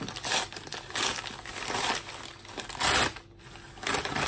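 Parcel packaging being torn open and crinkled by hand, in a series of irregular rustling bursts, the loudest about three seconds in.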